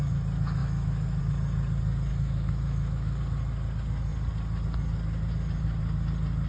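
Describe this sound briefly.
Nissan Atlas fire truck's engine idling steadily, a low even hum.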